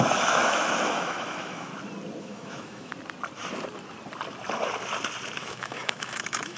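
A dog hitting the water of a pond with a big splash right at the start, the spray and churning water dying away over about two seconds. Later come smaller, scattered splashes and drips as it swims to the bank and climbs out.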